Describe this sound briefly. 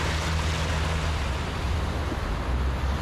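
Small ocean waves breaking and washing up a sandy beach.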